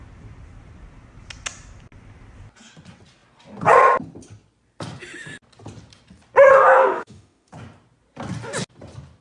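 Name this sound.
laundry basket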